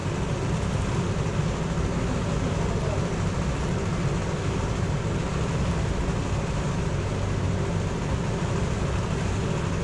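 Steady low background rumble, with one sharp click just after the start.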